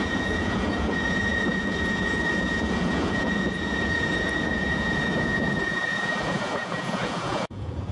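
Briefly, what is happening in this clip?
Manx Electric Railway car running along the track with a steady rumbling clatter.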